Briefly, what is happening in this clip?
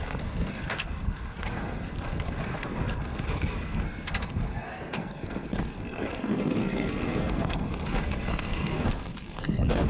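Mountain bike riding fast down a dirt forest trail: wind rushing over the camera microphone and tyres rumbling on the ground, with frequent sharp knocks and rattles from bumps.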